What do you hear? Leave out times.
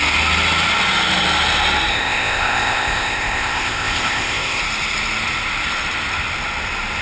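Motorcycle ridden in traffic.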